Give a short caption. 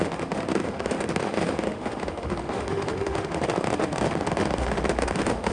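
Aerial fireworks going off overhead: a continuous crackle from many small bursts.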